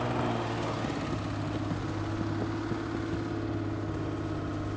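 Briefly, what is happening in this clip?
Vintage Unimog military truck's engine running as it drives.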